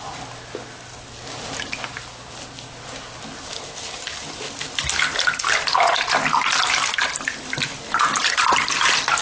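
Shallow water splashing and sloshing as hands wash a wet kitten, soft at first and then a busy run of loud splashes from about four and a half seconds in.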